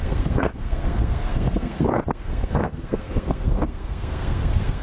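Wind buffeting the camera microphone: a constant low rumble that swells in uneven gusts.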